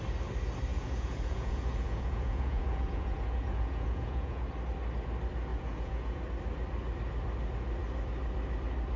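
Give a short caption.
Diesel train running with a steady low rumble.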